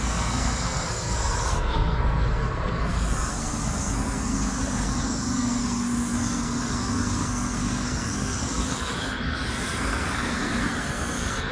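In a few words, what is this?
spray paint can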